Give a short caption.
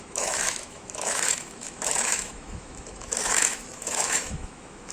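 Fingers pulling loose hair out of the plastic bristles of a detangling hairbrush.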